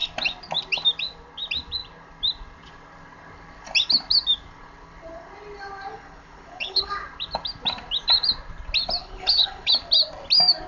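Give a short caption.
Newly hatched chicks (Korean green-egg chickens, 청계) peeping: quick runs of short, high, downward-sliding cheeps with brief pauses between runs, over a faint steady hum.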